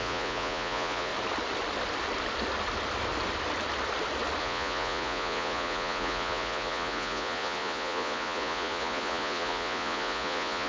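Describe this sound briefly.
Shallow rocky stream running over small rapids: a steady rush of water.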